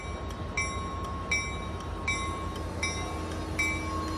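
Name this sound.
train bell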